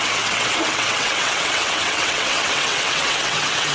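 Chicken fry sizzling in an uncovered pan, a steady hiss as a cloud of steam pours off the cooking masala.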